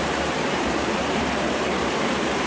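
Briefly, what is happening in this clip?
A field of NASCAR Whelen Modified race cars lapping the oval together, their V8 engines making a loud, steady noise of many cars at once.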